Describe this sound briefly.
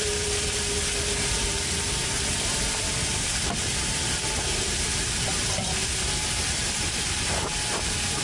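Salmon frying: a steady sizzle and hiss.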